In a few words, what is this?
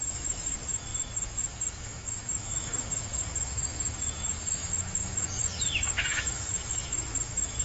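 cricket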